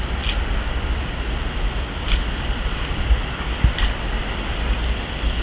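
Wind buffeting the microphone as a low, uneven rumble over a faint hiss, with three faint clicks evenly spaced about two seconds apart.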